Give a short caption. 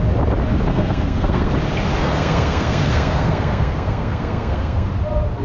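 Steady rushing and splashing water of the Splash Mountain log flume channel as the log boat moves along it, with wind on the microphone adding a low rumble.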